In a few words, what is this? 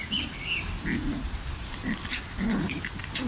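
puppy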